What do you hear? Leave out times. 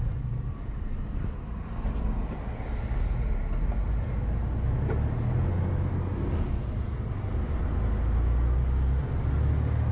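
Mercedes-Benz Actros 1851 truck's straight-six diesel engine running on the road, heard from the cab; its low drone shifts level several times with throttle and gear changes.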